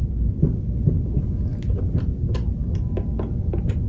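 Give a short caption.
Palette knife dabbing and dragging thick oil paint on a canvas: faint, irregular taps and short scrapes over a low, steady room rumble.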